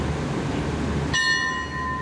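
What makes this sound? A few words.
bell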